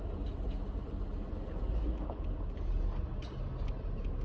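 Steady low rumble of a car driving, engine and road noise heard from inside the cabin, with a few faint clicks.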